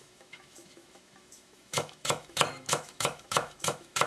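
Chef's knife julienning carrot slices on a wooden cutting board: about ten even chopping strokes, roughly three a second, starting about one and a half seconds in.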